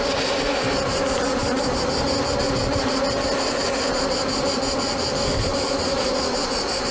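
Honeybee colony buzzing around a comb frame lifted out of an open hive, a steady even hum.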